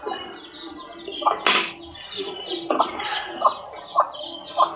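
A metal spatula clicking and scraping against a wok of simmering fish curry, a few sharp knocks with the loudest about two seconds in. Chickens call in the background, a string of short, high, falling chirps.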